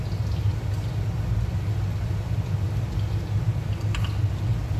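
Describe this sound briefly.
Steady low rumbling hum throughout.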